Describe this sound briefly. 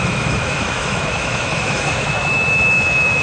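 New Holland Clayson combine harvester running while harvesting rice.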